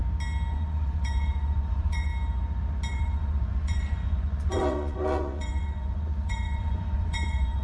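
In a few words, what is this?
train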